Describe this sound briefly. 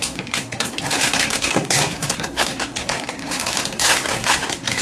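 Shiny blind-bag packet crinkling and crackling as it is handled and opened by hand: a dense run of sharp crackles.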